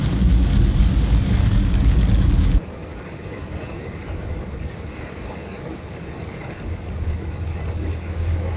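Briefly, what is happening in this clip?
Road and wind noise inside a moving car: a loud, steady low rumble.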